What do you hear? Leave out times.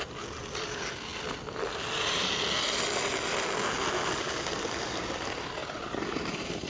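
Ice skate blades on hard natural black ice: strokes scraping and clicking as skaters glide past, with a steady hum underneath.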